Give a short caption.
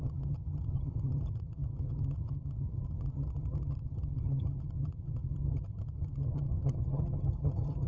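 Steady low rumble of a car's engine and tyres on the road, picked up by a dashcam inside the moving car.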